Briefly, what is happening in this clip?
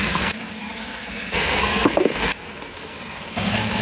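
A woodland stream running steadily, its level jumping abruptly several times from shot to shot, with a few short sharp knocks and clinks of handling food and utensils.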